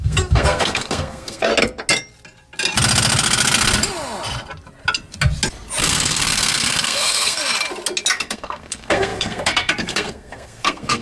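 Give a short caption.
Pneumatic impact wrench hammering on the upper rear control arm bolt in several long bursts with short pauses between, working the rusted bolt loose.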